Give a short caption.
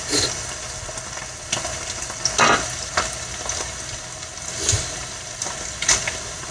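Slices of Spam frying in oil in a nonstick pan, a steady quiet sizzle.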